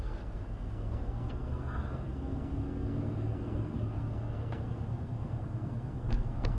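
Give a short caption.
A car driving at low town speed, heard from inside the cabin: a steady low rumble of engine and road noise.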